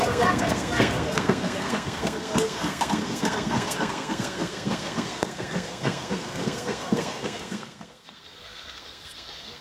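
Train of carriages rolling out of the station, its wheels clicking over the rail joints and slowly fading as it draws away, with people talking on the platform. The sound drops away suddenly near the end.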